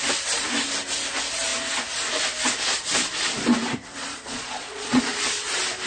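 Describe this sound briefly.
Wet sponge scrubbing a wooden butcher-block countertop, a rapid rubbing scrape in long stretches, broken by a few sharp knocks of things being handled.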